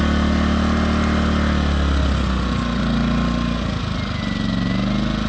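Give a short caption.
Firman W01785 inverter generator's engine running.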